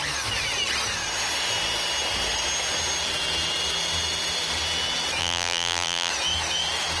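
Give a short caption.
Electric power tool running loud and steady with a high whine.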